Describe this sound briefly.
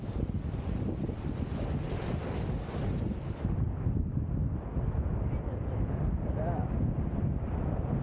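Wind buffeting the microphone in a steady low rumble, over surf washing up the beach at the water's edge.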